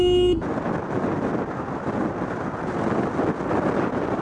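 A single-note vehicle horn held steadily for about a second, then cut off abruptly. It is followed by steady wind and road noise from a motorcycle riding at highway speed.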